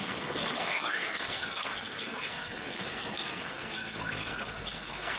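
Forest clearing ambience: a steady, high-pitched insect chorus, with birds calling and a few faint clicks.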